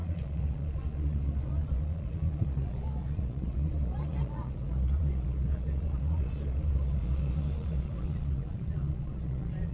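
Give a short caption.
City street ambience: a steady low rumble of road traffic, with snatches of passers-by talking.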